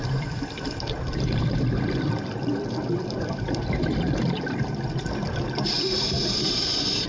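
Scuba breathing heard underwater: the burbling rush of exhaled regulator bubbles, with a steady high hiss for about a second and a half near the end, typical of a breath drawn through a regulator.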